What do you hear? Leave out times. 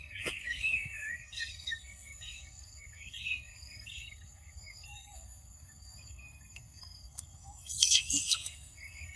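Outdoor forest ambience: a steady high-pitched insect drone with chirping calls and scattered clicks and knocks.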